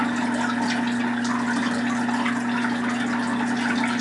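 Soft scratching of an oil pastel stroked across paper, in short irregular strokes, over a steady low hum and hiss.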